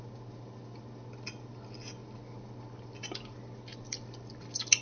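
Soft gulps while drinking a slushy lemonade from a bottle, then wet lip smacks near the end as the bottle comes down, over a low steady hum.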